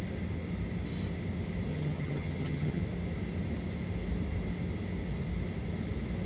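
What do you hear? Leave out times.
Cabin noise of a Boeing 737-900 taxiing after landing: a steady low rumble with a constant high whine, its CFM56-7B engines at idle thrust.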